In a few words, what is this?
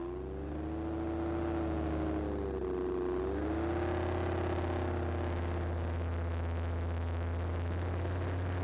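model aircraft motor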